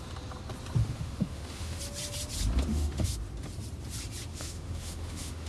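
Ryko Softgloss XS2 automatic car wash starting its cycle, heard from inside the car's cabin: a few knocks and short hisses of spray, then a low steady machine hum sets in about two and a half seconds in.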